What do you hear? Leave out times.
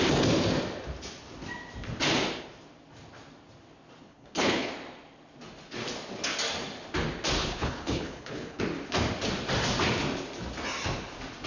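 Repeated thumps and knocks of actors running, jumping and tumbling over furniture on a stage floor.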